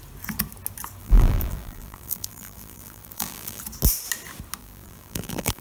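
Handling noise from wires and lever-type wire connectors at a motor's terminal box: a low rustling thump, then a few sharp clicks, the loudest about four seconds in.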